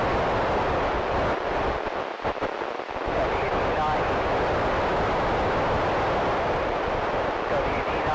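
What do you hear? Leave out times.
FM transceiver receiver noise.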